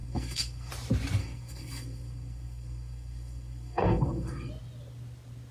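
A few light knocks, then a louder thump about four seconds in that dies away over about a second, over a steady low hum.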